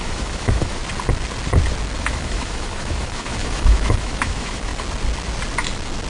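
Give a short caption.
Underwater ambience.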